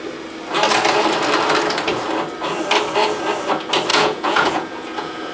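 Sony Hi-Fi Stereo VHS VCR taking in a videotape: its loading mechanism whirs and clicks as the cassette is drawn in and the tape threaded, with sharper clacks between about three and five seconds in. After that a faint steady hum.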